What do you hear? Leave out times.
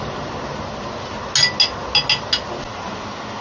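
Dishes handled at a metal washbasin: wooden spoons, bowls and pots clinking and knocking.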